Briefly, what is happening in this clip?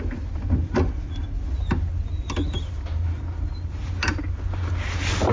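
Four-jaw lathe chuck being tightened by hand with a chuck key around a wooden bangle: a few separate metal clicks and small knocks.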